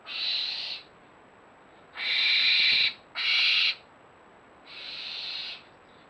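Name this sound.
barn owl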